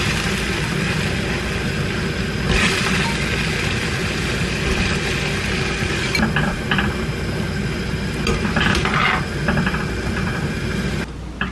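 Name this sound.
boiling water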